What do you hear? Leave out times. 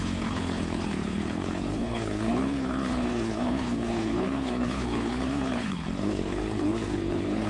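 Honda CRF250RX dirt bike's 250 cc four-stroke single-cylinder engine being ridden hard, its pitch rising and falling over and over with the throttle through the gears.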